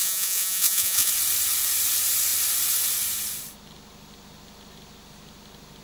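Pork belly and kimchi sizzling on a hot grill pan, a dense steady sizzle that cuts off abruptly about three and a half seconds in, leaving a much quieter background with a faint steady low hum.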